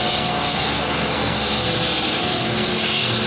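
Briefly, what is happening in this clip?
Homemade CNC milling machine cutting a plate with an end mill under flood coolant: steady spindle and cutting noise.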